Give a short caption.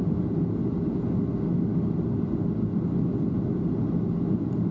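Cabin noise of a Boeing 737-700 airliner on descent, heard from a window seat over the wing: a loud, steady roar of its CFM56-7B engines and the airflow, with a steady low hum underneath.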